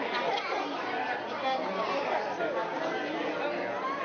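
Chatter of several people talking at once, no single voice clear.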